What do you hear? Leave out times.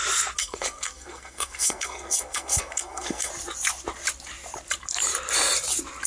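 A person chewing a mouthful of raw beef with weaver ants close to the microphone, with many sharp irregular clicks and smacks of the mouth.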